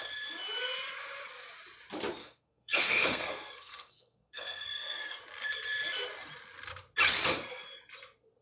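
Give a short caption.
HPI RS4 rally RC car's electric motor and gears whining in short bursts as the throttle is pulsed, with the tyres scrubbing on a tiled floor.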